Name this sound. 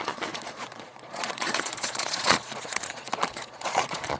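plastic bag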